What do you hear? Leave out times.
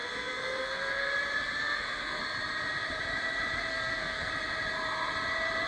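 Electric go-kart's motor whining, its pitch falling and rising again with the kart's speed, over a steady rushing noise.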